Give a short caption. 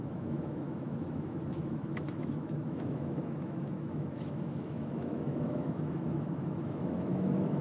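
Car engine and road noise heard from inside the cabin as the car pulls away and gathers speed.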